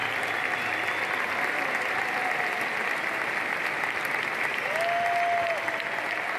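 Large arena concert crowd applauding, with dense steady clapping and cheering voices. Partway through, one held high call rises above the clapping for about a second.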